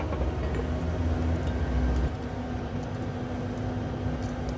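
A steady mechanical hum in a workshop, with a low rumble that drops away a little over two seconds in. A few faint metallic clicks come from a spanner on the bolts of an air-bellow bracket.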